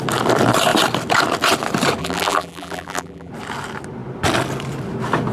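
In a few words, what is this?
foil wrapper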